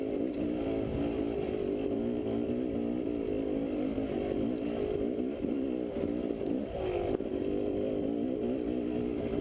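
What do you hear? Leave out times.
Dirt bike engine running while riding a rough trail, its pitch rising and falling with the throttle, with a few sharp knocks from the bike over the ground.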